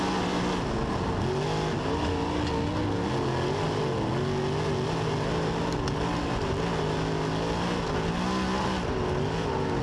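Dirt late model race car's V8 engine heard from inside the cockpit, loud and continuous, its pitch repeatedly falling and rising as the throttle is lifted and reapplied.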